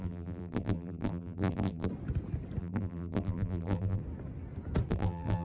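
Fireworks display: a rapid, irregular string of sharp aerial shell bursts and crackling bangs. About four and a half seconds in, a long, high, held tone sounds over the bangs for about a second.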